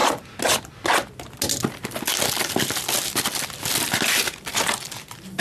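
Foil wrappers of Bowman Chrome trading-card packs being torn open and crinkled by hand, in a string of short, irregular rips and rustles.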